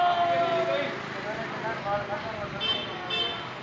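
Street noise with voices: a loud, slightly falling held tone at the start, then two short high-pitched vehicle horn beeps about three seconds in.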